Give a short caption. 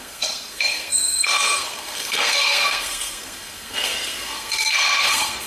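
Steel barbell loaded with bumper plates clanking and ringing over and over during repeated cleans, the plates and sleeves rattling on the bar with each rep.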